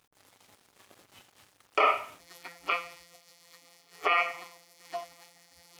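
Kitchen knife slicing a peeled banana on a wooden chopping board: three short knocks of the blade meeting the board, the first about one and a half seconds in, then roughly a second apart, with near silence between.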